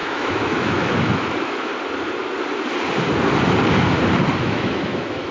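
Sea surf breaking and washing up the beach as a steady rushing hiss that swells twice, once at the start and louder about three seconds in. Wind rumbles on the microphone.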